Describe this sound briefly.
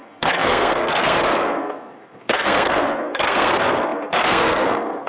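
Smith & Wesson M&P pistol firing rapid strings of shots close to the microphone, with brief pauses between strings.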